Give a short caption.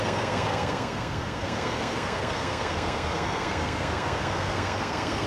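Diesel engines of big-rig semi tractors running as they drive slowly past on the road, over steady traffic noise.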